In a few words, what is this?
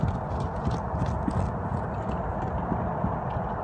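horse hooves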